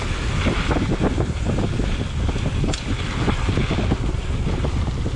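Wind buffeting the microphone of a camera on a mountain bike descending a dirt singletrack, over the rumble of the tyres on the trail, with frequent small knocks and rattles from the bike over bumps.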